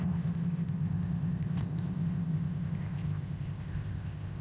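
An engine running steadily with a low hum, its pitch dropping about three and a half seconds in as the revs fall.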